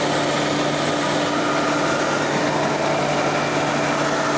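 Ruwac NA35-1220 explosion-proof industrial vacuum running steadily: its sound-suppressed 3-horsepower motor and five-stage centrifugal turbine give an even rushing hum with a steady low tone, about 78 decibels at three feet.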